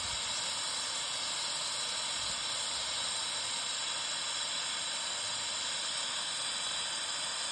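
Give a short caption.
Brazing torch flame hissing steadily, played on a copper line-set joint at an AC condenser's brass service valve while filler rod is fed in.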